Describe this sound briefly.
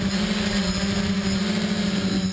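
Quadcopter's electric motors and propellers running at a steady pitch, heard close up from the onboard camera.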